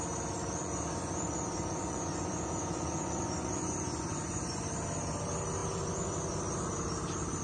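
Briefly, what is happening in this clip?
A motor running steadily: an even mechanical drone with a high, wavering whine over it.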